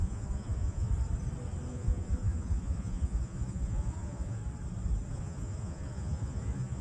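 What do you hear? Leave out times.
Crickets chirring steadily in a continuous high-pitched drone, with an uneven low rumble underneath.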